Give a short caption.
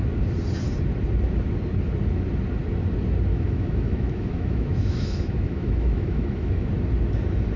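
A passenger train running through a station, heard from inside the coach: a steady low rumble of the wheels on the track.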